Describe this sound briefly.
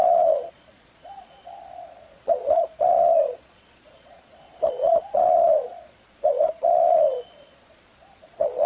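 Spotted dove (tekukur, blorok or leopard colour variety) cooing in repeated short phrases.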